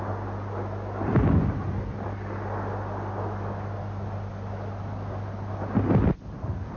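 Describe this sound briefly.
Explosions and gunfire on an old war-film soundtrack, over a steady low hum.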